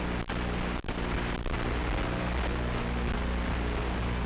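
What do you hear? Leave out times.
Loud steady noise carried over the 5.8 GHz FPV video link.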